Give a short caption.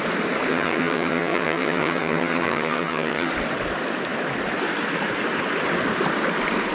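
A shallow mountain river rushing steadily over a rocky riffle.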